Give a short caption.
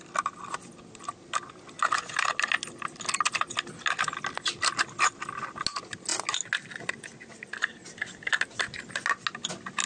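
PVC pipe pieces being handled and fitted together by hand: clicks, knocks and scraping of hard plastic on plastic, mixed with light metallic clicks from a small metal hinge. The sounds come in several bursts.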